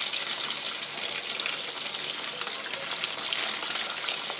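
Cold water running through freshly boiled, drained macaroni in a strainer: a steady hissing splash that does not let up, rinsing the pasta.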